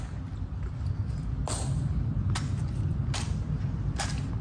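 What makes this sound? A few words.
footsteps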